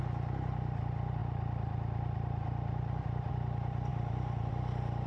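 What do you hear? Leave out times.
Yamaha MT-09's three-cylinder engine running steadily at low speed in slow, stop-and-go traffic, with an even, unchanging note.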